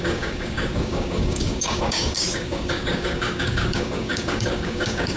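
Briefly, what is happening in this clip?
Steady hum of running machinery under a run of short clicks and knocks of tools on metal.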